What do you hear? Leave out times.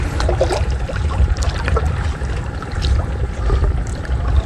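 Water splashing and trickling over a steady low rumble, with scattered small clicks.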